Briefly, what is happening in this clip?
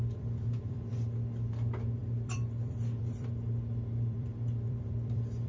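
Spoons clinking now and then against bowls and plates while soup is eaten, a few scattered clicks over a steady low hum.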